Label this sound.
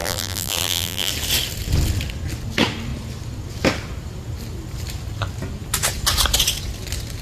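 footsteps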